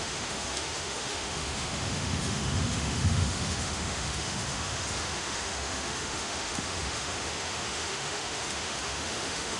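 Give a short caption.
Steady rain falling on trees and a wet deck, with two low rumbles of thunder.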